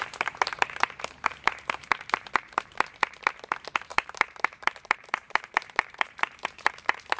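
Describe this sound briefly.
Applause from a small audience.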